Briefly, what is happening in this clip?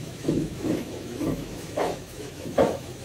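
Whiteboard eraser rubbing across a whiteboard in a series of short, faint wiping strokes.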